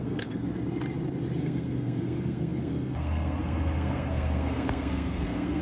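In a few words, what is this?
SUV engine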